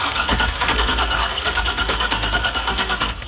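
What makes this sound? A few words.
spark arcing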